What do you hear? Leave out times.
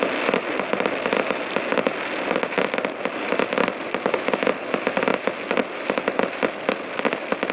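Aerial fireworks crackling and popping densely and without pause, many small reports overlapping.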